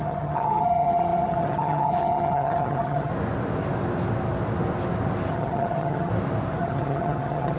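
Two-note ding-dong chime, a higher note then a lower one, sounding twice over the on-board speakers of an MTR M-Train. Under it runs the train's steady running noise with a faint humming tone.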